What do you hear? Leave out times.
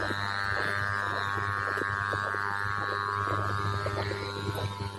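A faint, steady buzz with many even overtones, over scattered soft clicks and rustles of footsteps through a crop field.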